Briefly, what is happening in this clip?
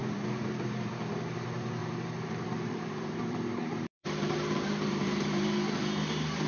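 Fire truck engine running steadily with a low drone.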